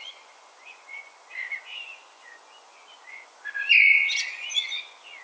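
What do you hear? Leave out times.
Eurasian blackbird singing.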